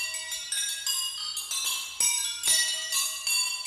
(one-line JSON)
{"title": "Rue Pen ar Bed, Confort-Meilars, France - Chime wheel", "date": "2016-08-10 17:00:00", "description": "This is a recording of chime wheel (\"roue à carillons\" in french), also named \"fortune wheel\" or \"glory wheel\", which used to be a very common percussion instrument in the Middle Ages in Brittany. It is comprised of twelve small bells covering the twelve notes composing an octave.\nThose wheels were primarily used for celebrating baptisms and weddings. This specific wheel can be found in the Notre-Dame-de-Confort church, and is the only known remaining in the Finistère, at the extreme west part of Brittany.", "latitude": "48.05", "longitude": "-4.43", "altitude": "64", "timezone": "Europe/Paris"}